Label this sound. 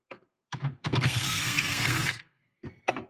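cordless drill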